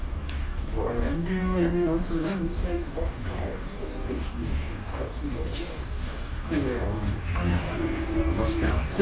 Berlin, Plänterwald, S-Bahncafe - conversation
conversation of two men about this and that
Berlin, Deutschland